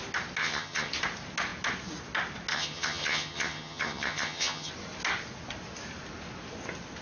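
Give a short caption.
Chalk writing on a chalkboard.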